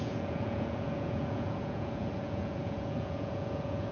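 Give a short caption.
A jet airliner on final approach, its engine rumble slowly fading as it moves away toward the runway, with a steady whine.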